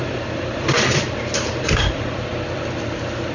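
Two sharp clatters of kitchenware being handled on a counter, about a second apart, the second with a dull low bump, plus a few lighter ticks. A steady low hum runs underneath.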